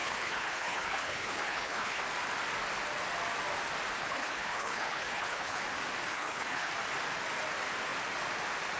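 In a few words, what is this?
audience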